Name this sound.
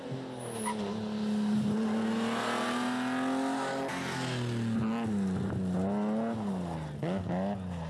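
car engine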